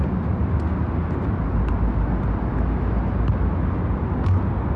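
A football kicked hard, a single sharp thud about three and a half seconds in, then a duller thump about a second later as the ball strikes the wall, over a steady outdoor city rumble.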